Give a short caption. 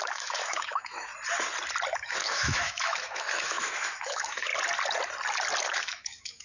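A hand stirring and swishing liquid in a wide tub, with irregular sloshing and trickling water.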